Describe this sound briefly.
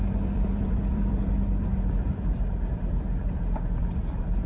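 A vehicle's engine running along with the rumble of its wheels.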